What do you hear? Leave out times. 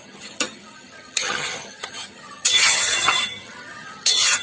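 Flat spatula stirring and scraping through thick chickpea curry in a metal pan, in several rough strokes.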